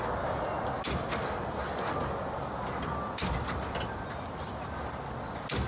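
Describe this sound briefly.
Tin snips cutting through chicken wire one strand at a time.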